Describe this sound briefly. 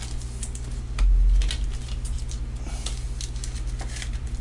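Scratchy plastic clicks and scrapes as a trading card is handled and slid into a clear rigid plastic card holder.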